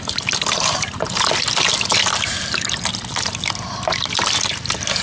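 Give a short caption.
Water trickling and dripping from a clay pot into a plastic basin of water, with many irregular small splashes as catfish are tipped out of the pot.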